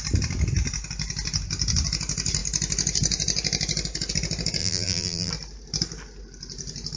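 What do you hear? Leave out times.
VW Beetle's air-cooled flat-four engine running as the car moves away, its pulsing drone fading into the distance.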